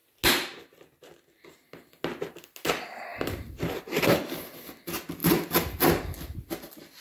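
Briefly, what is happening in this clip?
Packing tape slit with a small knife and torn off a cardboard box, with irregular scraping, rustling and knocks of the cardboard.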